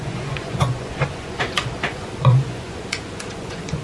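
Irregular light clicks and taps of metal bridge clamps being handled on an acoustic guitar's top, the loudest about two and a half seconds in, some with a low thud under them.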